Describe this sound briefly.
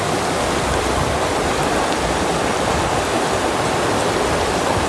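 Steady rushing noise with no distinct events.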